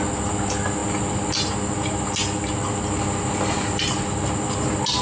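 Sounds of someone eating at a table: about six sharp clicks and smacks a second or so apart, from chopsticks and spoon against the dishes and from chewing, over a steady faint background hum.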